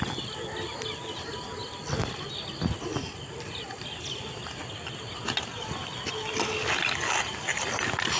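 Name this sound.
footsteps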